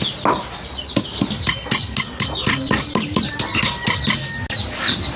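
Cylindrical stone pestle pounding onion on a flat stone grinding slab: a single knock, then a steady run of sharp knocks about four a second that stops a little past four seconds in. Birds chirp faintly behind.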